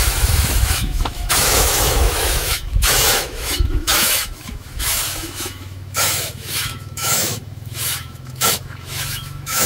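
Repeated scraping swishes: two long strokes at first, then shorter ones coming one or two a second.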